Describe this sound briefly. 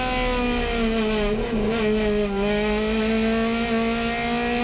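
Race car engine heard from inside the cockpit.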